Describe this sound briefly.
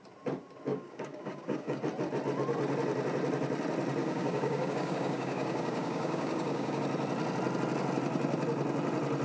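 Janome Continental M17 sewing and embroidery machine stitching out a line embroidery design: a few separate stitches as it starts.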